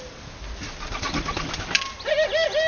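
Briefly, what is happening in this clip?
Barbary doves calling.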